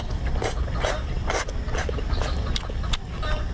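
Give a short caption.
Close-up mouth sounds of a person eating: steady chewing and lip smacking with many sharp, wet clicks, over a steady low rumble.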